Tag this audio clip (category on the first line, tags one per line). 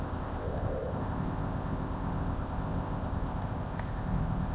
Soundscapes > Nature
soundscape
field-recording
alice-holt-forest
Dendrophone
raspberry-pi
sound-installation
data-to-sound
weather-data
artistic-intervention
nature
modified-soundscape
natural-soundscape
phenological-recording